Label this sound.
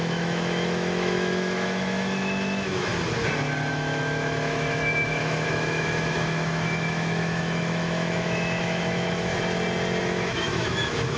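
car engine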